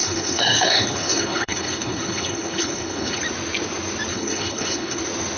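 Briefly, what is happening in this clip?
Wet sago pearls being drained and handled in a ceramic bowl.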